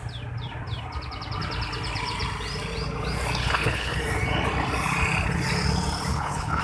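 Small birds chirping in quick repeated calls that run into a fast trill, over a steady low rumble of motorbike traffic that grows louder in the second half.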